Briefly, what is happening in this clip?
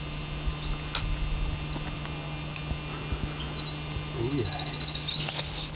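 Small birds chirping and calling in short high notes.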